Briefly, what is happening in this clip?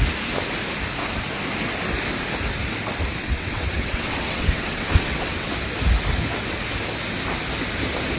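Steady wind with choppy lake waves washing onto a gravel shore; low gusts buffet the microphone now and then.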